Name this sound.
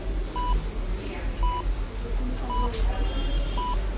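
patient monitor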